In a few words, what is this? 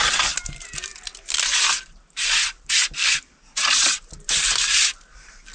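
trowel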